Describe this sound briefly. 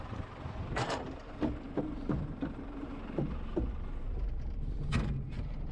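John Deere 3200 telehandler's diesel engine running, heard from inside the cab.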